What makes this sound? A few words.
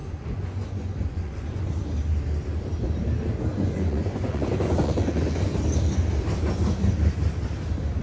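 freight train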